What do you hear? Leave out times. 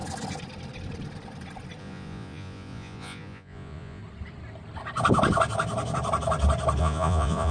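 A serrated blade is scraped rapidly back and forth along the skin of a green bamboo stalk, rasping off the outer layer as powder.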